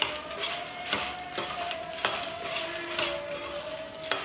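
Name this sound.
stirring pan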